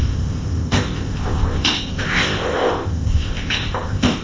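Helinox Hard Top table being taken apart: the top's corner clips popping off the ends of the pole frame in four sharp clicks, with a rustle between the second and third as the top is worked free.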